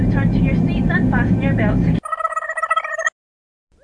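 Airliner cabin announcement over the steady low drone of the engines, breaking off about two seconds in. A steady tone follows for about a second and stops abruptly, and a short rising glide comes right at the end.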